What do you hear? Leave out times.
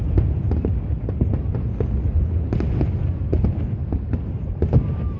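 Aerial fireworks display: a dense, irregular barrage of booms and sharp cracks from bursting shells over a continuous deep rumble.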